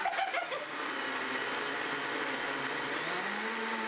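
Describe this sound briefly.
Blendtec countertop blender running on its smoothie cycle, blending a whole raw ostrich egg to a froth. The loud motor whir changes pitch several times as the program shifts speed.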